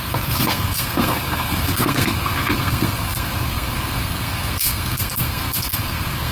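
Scattered light clicks and rustles of small plastic doll accessories and packaging being handled, with one sharper click about four and a half seconds in.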